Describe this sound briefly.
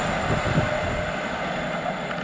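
Passenger train running away down the line, its wheel and rail noise fading steadily as it recedes.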